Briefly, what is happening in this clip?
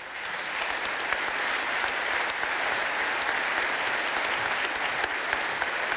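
Audience applauding.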